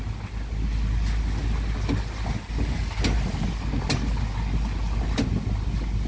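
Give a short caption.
A vehicle driving slowly on a wet, potholed gravel road, heard from inside the cab: a steady low rumble of engine and tyres.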